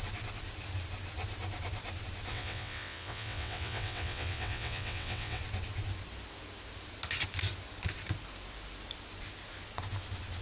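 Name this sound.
colored pencil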